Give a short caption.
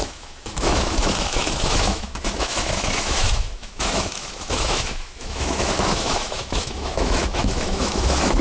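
Clear plastic packing wrap crinkling and rustling in irregular bursts as it is pulled and handled out of a cardboard box.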